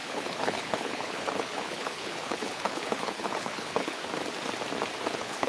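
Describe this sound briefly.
Rain falling on forest leaves: a steady, dense patter of drops.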